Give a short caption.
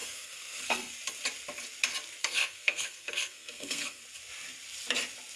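Washed rice and soaked moong sizzling as they are sautéed in oil in a pressure cooker pot.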